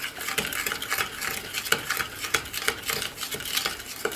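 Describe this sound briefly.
A spoon stirring an oil-and-spice dressing in a small glass bowl, with quick, continuous little clinks and scrapes against the glass.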